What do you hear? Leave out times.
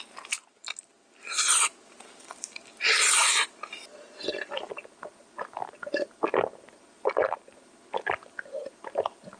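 Close-up eating of crispy fried chicken: a rapid run of sharp crunches and chewing as the crisp batter coating is bitten and chewed.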